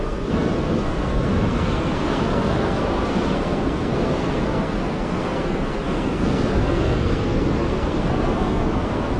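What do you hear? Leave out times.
Ocean surf breaking steadily on a sandy beach, in slow swells, mixed with wind rumbling on the microphone.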